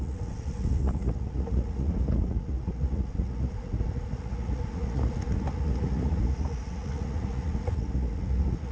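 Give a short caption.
Wind buffeting the microphone of a camera on a bicycle at race speed, over the rumble of tyres on the road, with a faint steady hum.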